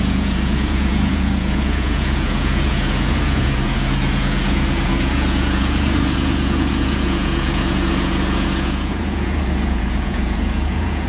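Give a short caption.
7.3L Godzilla Ford V8 running on an engine dyno with open long-tube headers, idling steadily.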